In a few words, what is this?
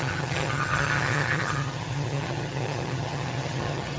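car engine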